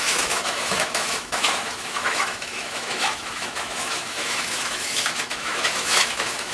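Inflated 260 latex twisting balloon squeaking and rubbing in the hands as it is twisted into pinch twists: a busy run of short, uneven squeaks and scrapes.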